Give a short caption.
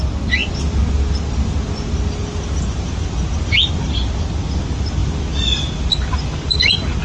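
Wild birds calling.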